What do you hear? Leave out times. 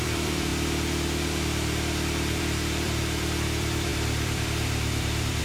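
Stock exhaust of a VW Mk7 Golf GTI's 2.0-litre turbo four-cylinder on a cold start.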